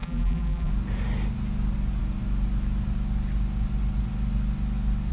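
Steady low machine hum made of several constant tones. About a second in comes a brief scratch of an ink pen on drawing paper.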